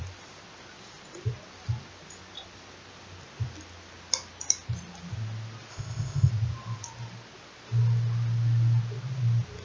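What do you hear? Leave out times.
Fingers fitting the display cable connector into the back of a Dell Inspiron 15 3000's replacement screen: scattered light clicks and soft low thumps of handling.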